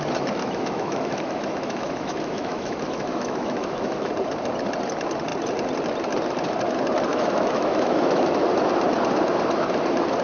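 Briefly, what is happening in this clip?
7¼-inch gauge coal-fired Wren steam locomotive running along the track with its driver aboard: a steady, loud mix of exhaust and wheels on the rails.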